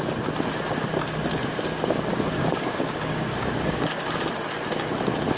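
Motorcycle riding along a street: a low steady engine hum under road and wind noise, with frequent irregular small knocks and rattles.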